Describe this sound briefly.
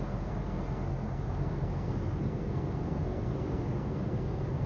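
Steady cabin noise of a jet airliner in cruise: a constant low rumble of engines and airflow heard from inside the passenger cabin.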